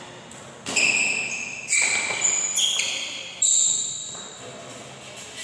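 Badminton rally: a badminton racket strikes a shuttlecock with sharp hits about a second apart, with short high squeaks of shoes on the court, echoing in the hall. There is a longer gap before the last hit near the end.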